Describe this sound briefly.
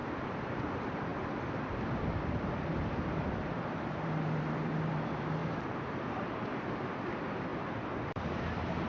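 Steady outdoor city noise, a constant wash of distant traffic picked up by a camcorder microphone.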